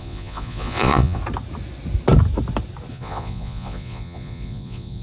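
Metal hand tools (pliers and a screwdriver) clattering and knocking in a box as they are rummaged through, with two sharp knocks about one and two seconds in. After about three seconds only faint low background remains.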